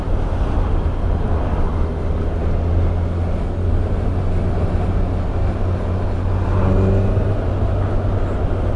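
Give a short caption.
Kawasaki Ninja 1000SX's inline-four engine running at low revs on the move, heard from the rider's position. The engine note shifts in pitch a few times as the throttle changes, over steady wind and road noise.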